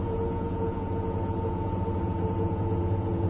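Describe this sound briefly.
Front-loading washing machine spinning a load of laundry: a steady whirring hum from the motor and drum with a high whine above it.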